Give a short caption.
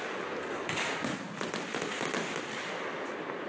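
Aerial fireworks display.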